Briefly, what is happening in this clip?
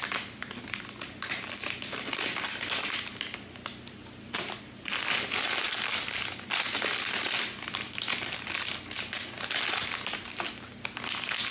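Shiny plastic blind-bag packet of a Hot Wheels Monster Truck Minis surprise pack crinkling as it is handled and worked open by hand, in irregular bursts with short pauses.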